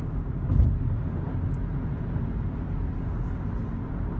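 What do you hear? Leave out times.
Steady low road rumble heard inside a moving car's cabin.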